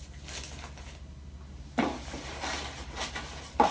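Paper slips rustling and a hand reaching into a cardboard box, with two short knocks, one about two seconds in and one near the end.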